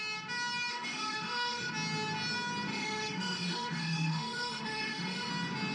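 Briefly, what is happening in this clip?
Loud siren-like sustained tones with many overtones, shifting pitch in steps.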